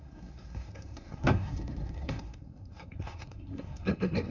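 Kitchen handling as a quesadilla is moved from a frying pan onto a plastic plate: one sharp knock about one and a half seconds in, then a lighter click and a run of small clicks and taps near the end.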